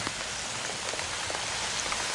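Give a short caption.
Hot oil sizzling steadily in a wok around a whole chicken that is deep-frying.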